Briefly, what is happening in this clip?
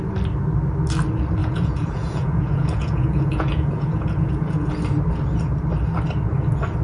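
A person chewing and biting into buffalo chicken wings, with scattered small clicks and smacks, over a steady low background hum.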